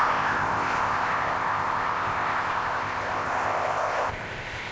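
Road traffic: a steady rush of cars driving past on a dual carriageway, turning quieter about four seconds in.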